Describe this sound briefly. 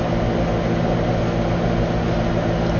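A steady mechanical hum with several low steady tones under an even hiss, holding the same level throughout.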